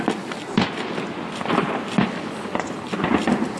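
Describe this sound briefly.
Aerial firework shells bursting.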